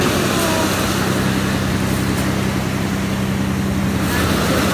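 Surf breaking and washing up over a pebble beach, an even rushing noise, with a steady low hum underneath.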